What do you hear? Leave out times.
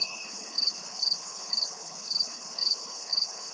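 Field insect chorus.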